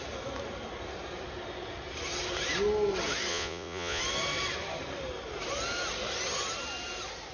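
Electric RC drift cars' motors whining in repeated rising and falling glides as they are throttled up and off through the drifts, with the loudest rev about three seconds in. Beneath the whine is a steady hiss of hard drift tyres sliding on the concrete floor.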